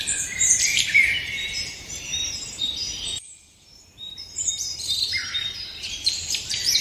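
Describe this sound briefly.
Chorus of songbirds chirping and singing, many short overlapping calls and quick sweeping notes.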